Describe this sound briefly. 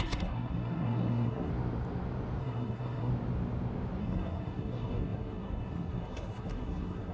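A small FPV quadcopter's motors whine with a wavering pitch.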